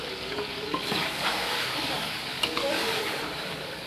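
A steel ladle stirring chicken and potato curry in a metal pot, scraping and knocking against the pot twice, while the masala with freshly added ground spices sizzles underneath.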